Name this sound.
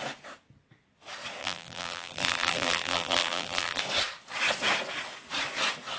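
compressed air can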